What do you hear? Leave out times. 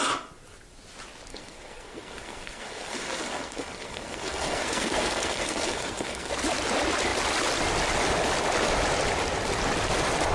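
A woman crying quietly.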